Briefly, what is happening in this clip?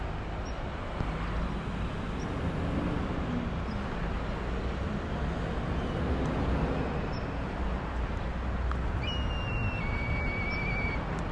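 Steady road traffic, with cars and other vehicles passing and swelling in and out.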